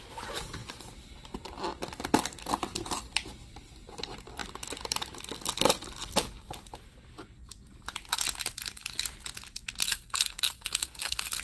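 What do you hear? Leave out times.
Handling and crackling of cardboard toy packaging as a pull-out door is opened, with a few sharp clicks.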